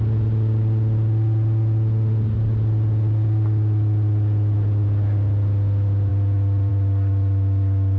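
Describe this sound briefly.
Saab 2000 turboprop engine and six-bladed propeller heard from a cabin seat beside it in flight.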